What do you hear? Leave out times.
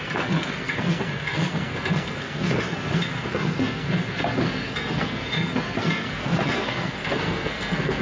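Hr1 Pacific steam locomotive pulling away.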